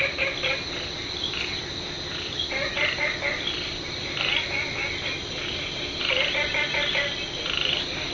TaoMi 綠屋民宿, Nantou County - Frogs
Frogs sound
Binaural recordings
Sony PCM D100+ Soundman OKM II